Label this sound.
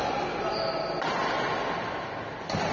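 badminton racket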